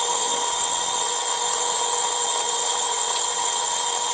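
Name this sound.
stand mixer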